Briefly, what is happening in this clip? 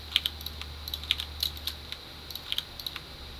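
Irregular clicks of computer keyboard keys and mouse buttons as hotkeys and selections are made, over a low steady hum.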